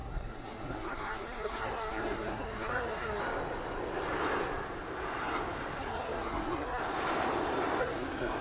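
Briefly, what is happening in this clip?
Jet engine noise of an All Nippon Airways Boeing 767-300ER twin-engine airliner on final approach with gear down.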